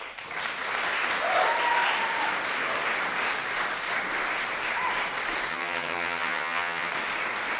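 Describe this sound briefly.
A moment of near silence.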